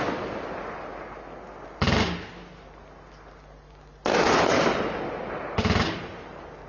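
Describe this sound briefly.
A 40-shot fanned firework cake with 30 mm tubes firing.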